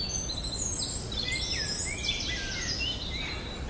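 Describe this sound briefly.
Several small birds singing and calling at once, with many quick chirps and trills, over a steady low rumble.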